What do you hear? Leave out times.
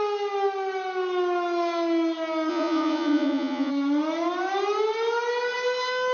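French public warning siren sounding its monthly first-Wednesday test.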